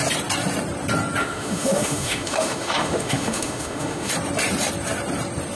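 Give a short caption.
Shovel scraping and scooping sand and gravel, with irregular clicks and knocks of stones.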